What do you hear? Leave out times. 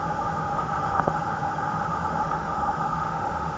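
Steady mechanical hum.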